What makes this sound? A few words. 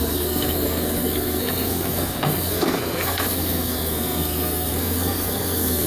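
excavator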